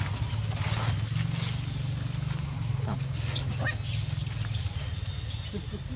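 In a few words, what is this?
motorcycle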